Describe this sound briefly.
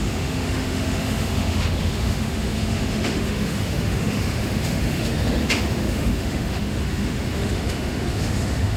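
Steady low rumble of road traffic and vehicle engines, with a few faint clicks.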